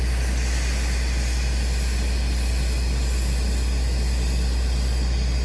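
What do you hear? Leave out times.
Truck-mounted borewell drilling rig and its air compressor running steadily with a deep, even drone.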